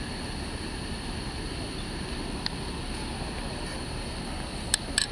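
Hovercraft Solent Flyer running its engines and ducted propellers during systems testing: a steady drone with a faint high whine. A few sharp clicks, two of them close together near the end.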